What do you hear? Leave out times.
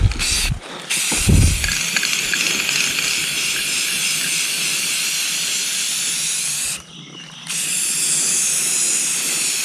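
Aerosol spray paint can hissing as paint is sprayed onto tree bark: first a quick run of short squirts.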